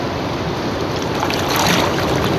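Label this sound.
seawater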